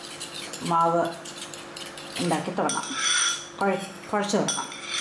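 Metal spoon stirring a liquid mixture in a ceramic bowl. It scrapes against the sides in short squeaks, with a few ringing clinks against the bowl.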